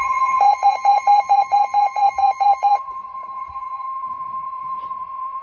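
Midland S.A.M.E. weather alert radio sounding a severe-weather alarm: the steady, high NOAA Weather Radio warning tone. About half a second in, a rapid beeping of some four to five beeps a second joins for a couple of seconds. After that the steady tone carries on more quietly on its own.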